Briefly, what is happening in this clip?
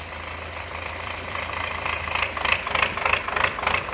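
MTZ tractor's diesel engine running with a steady low hum.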